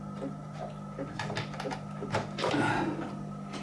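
Clicks and knocks of plastic and metal as the case of a Weller WSD 80 soldering station is handled and opened, and its front panel with the circuit board comes out. A sharper knock sounds about two and a half seconds in.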